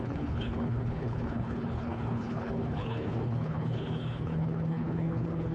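Propeller engine of an aerobatic display plane droning steadily, its pitch shifting a few times as it manoeuvres.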